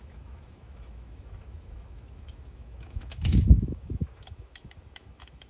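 Small metal clicks and clinks of brass plumbing fittings and an adjustable wrench being handled as a threaded brass joiner is fitted to a shower mixer body. There is one loud thump a little past the middle, followed by a scatter of sharp clicks.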